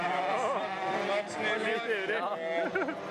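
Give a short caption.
Several 125cc crosskart engines racing together in a pack, their pitches overlapping and rising and falling as the drivers rev through the bends.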